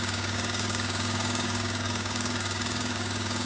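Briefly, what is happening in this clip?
Yamaha Raptor 350's air-cooled single-cylinder four-stroke engine idling with a top-end noise.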